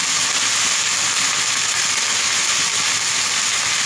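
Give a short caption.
Chopped okra frying in hot oil in a steel wok, a steady sizzle with fine crackling.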